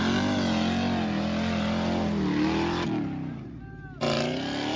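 Off-road truck engines revving hard under load on a dirt hill climb, the pitch wavering up and down. About three seconds in the sound drops and changes, then about four seconds in an engine comes back in at full revs.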